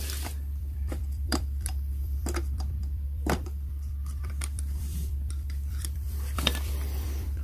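Flat-head screwdriver tapping and scraping against a pit bike's cylinder head while prying out the old valve seal: scattered small sharp metal clicks over a steady low hum.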